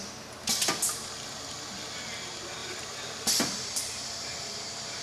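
Pneumatic piston filling machine cycling to dispense a 250 mL dose: sharp air hisses about a second in and again about three and a half seconds in, with a steady hiss between them.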